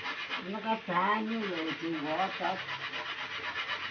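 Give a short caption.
Coconut being grated by hand: a fast, even rasping scrape that keeps going, with low voices talking over it at times.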